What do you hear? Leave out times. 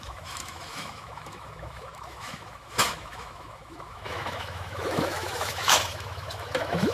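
Shallow stream running steadily.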